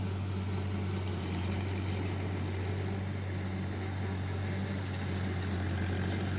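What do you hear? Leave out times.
Massey-Harris 22 tractor's four-cylinder engine running steadily as it drives across a field.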